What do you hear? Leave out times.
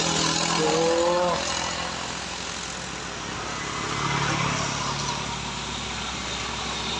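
Vehicle engines running under load on a steep uphill road.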